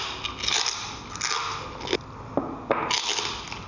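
Repeated crunching as crispy roasted lechon skin is bitten and chewed, a string of short crackly crunches.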